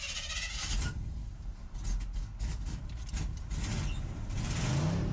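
Chevy C10 pickup's engine being restarted after a stall: a click, about a second and a half of cranking, then the engine catches and runs, revving up about four and a half seconds in. The stall is put down to the engine not yet being warmed up.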